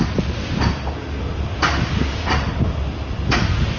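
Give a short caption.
Weighted sled dragged in jerks across artificial turf by an arm-over-arm rope pull.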